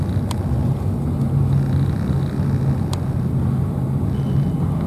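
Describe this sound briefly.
Steady low rumble of motor traffic, with a faint hum running through it and no clear change.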